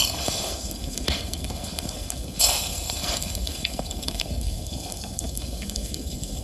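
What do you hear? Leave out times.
A wood campfire crackling faintly.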